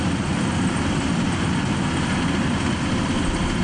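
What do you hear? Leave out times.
Kubota DC-105X combine harvester's diesel engine and machinery running steadily while harvesting rice.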